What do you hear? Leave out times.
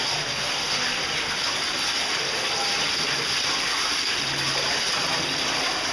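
Steady rushing of a cave stream's running water, echoing in a narrow rock passage.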